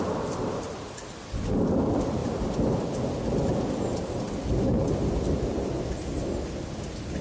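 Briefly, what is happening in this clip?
Thunder rumbling during a night storm.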